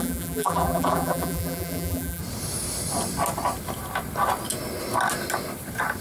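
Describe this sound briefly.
A steel spanner and an adjustable wrench clicking and clinking against two nuts on a threaded steel stud as the nuts are locked against each other. Faint, irregular metallic taps and clicks, some with a brief ring.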